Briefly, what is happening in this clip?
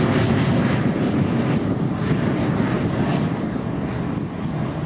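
Boeing 737-400's CFM56 turbofan engines at take-off power as the jet climbs out past and over the listener.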